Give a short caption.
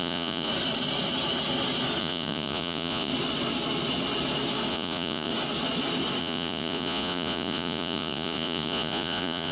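Handheld torch flame hissing steadily as it is passed slowly over wet acrylic paint to raise silicone cells.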